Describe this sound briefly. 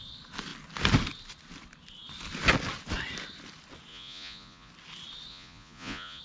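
Woven plastic sack rustling and crinkling as bamboo shoots are packed into it and shifted around.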